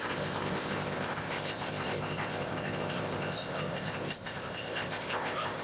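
Super Sentinel steam waggon running at a slow steady pace: a steady mechanical running noise with a low hum underneath.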